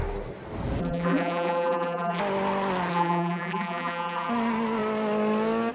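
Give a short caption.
Ford Fiesta rallycross race car's engine revving hard, its note climbing and dropping repeatedly through gear changes and throttle blips, with tyres squealing as the car drifts. The engine sound breaks off and changes abruptly several times.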